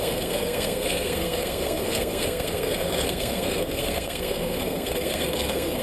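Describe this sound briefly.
Class 33 steam locomotive (a 2-10-0 of the wartime German class 52 type) running at speed, a loud steady rumble of wheels, running gear and exhaust.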